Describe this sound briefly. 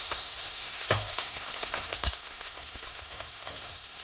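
Butter sizzling and crackling as it melts in a hot stainless-steel frying pan, the fat spattering.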